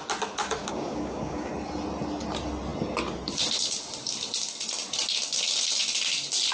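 Hot oil sizzling and crackling in a kadai on a gas stove: a bright, dense hiss full of fine pops that sets in about three seconds in, after a duller rushing sound.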